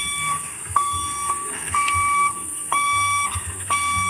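Level-crossing warning alarm beeping: a steady high tone about half a second long, repeating about once a second. It signals that the barriers are down and a train is approaching.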